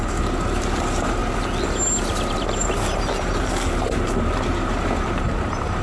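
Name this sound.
car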